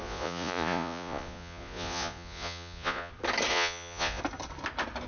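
Crockery and cutlery clattering as they are picked up and handled on a table: a series of separate knocks and clinks, busiest in the second half.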